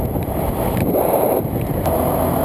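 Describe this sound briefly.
Motorcycle engine running steadily while riding a gravel road, its note shifting a few times as the speed changes.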